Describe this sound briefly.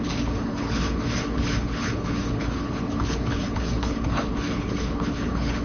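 Hands pressing, rubbing and stretching pizza dough on a floured countertop: soft, irregular rubbing and patting sounds over a steady background hum.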